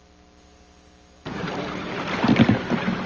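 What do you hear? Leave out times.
A single click.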